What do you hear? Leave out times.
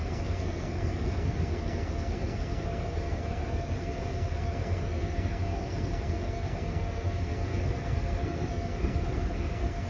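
Steady low machinery hum with a constant mid-pitched tone running through it, from the industrial plant beside the railway; no train is running.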